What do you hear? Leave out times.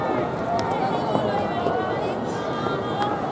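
Crowd in baseball stadium stands chattering, many voices talking at once in a steady murmur, with a few faint clicks.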